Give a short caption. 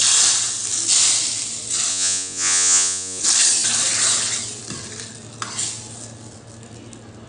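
A steel ladle stirring thick dal in a stainless-steel kadai.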